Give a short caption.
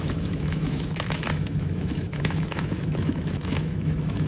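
Soft blocks of blue-dyed gym chalk crunching and crumbling as hands squeeze and break them apart, in many quick, irregular crunches. A steady low hum runs underneath.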